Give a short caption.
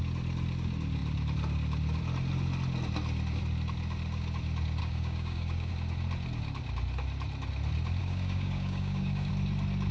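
Small wheel loader's diesel engine running hard while it scoops and lifts sand, its pitch dipping and recovering several times as the hydraulics take the load.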